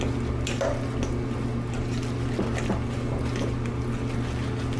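A fork mashing and stirring soft mashed potatoes with milk and butter in a glass bowl: soft, wet squishing with a few light taps of the fork against the glass, over a steady low hum.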